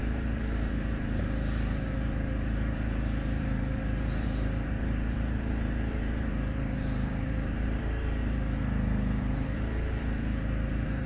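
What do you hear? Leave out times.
Steady low background hum with a faint steady tone above it, and a few faint, brief rustles.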